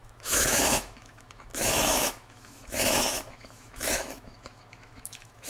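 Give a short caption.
A person eating ramen noodles and shrimp.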